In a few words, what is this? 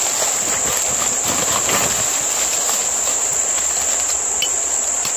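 insects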